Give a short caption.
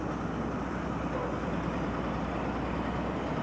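Steady running of heavy construction machinery engines: an even, low engine hum under a constant noisy wash, with no breaks.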